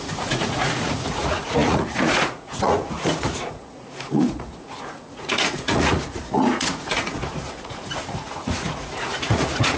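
A boxer dog makes a series of short whining noises, roughly one every second or two. Near the end there are a few sharp knocks.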